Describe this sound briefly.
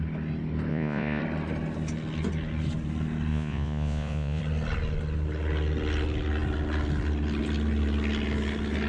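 Harvard's Pratt & Whitney R-1340 Wasp nine-cylinder radial engine idling on the ground, a steady low-pitched run heard from the open cockpit.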